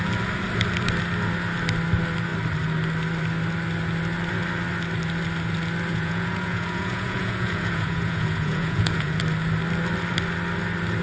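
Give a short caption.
Snowmobile engine running steadily at cruising speed, its drone holding a nearly even pitch with slight rises and falls, and a few faint clicks scattered through it.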